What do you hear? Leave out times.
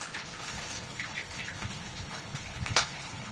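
Shrimp-and-rice rolls deep-frying in hot oil in a pan: a steady sizzle, with a few sharp clicks.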